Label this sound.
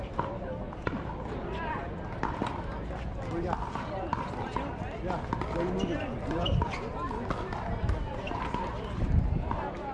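pickleball paddle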